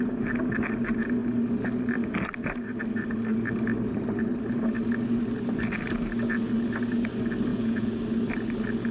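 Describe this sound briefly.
Steady riding noise from a bicycle on a paved cycling path: tyres rolling and a constant hum, with frequent small ticks and knocks from bumps in the surface.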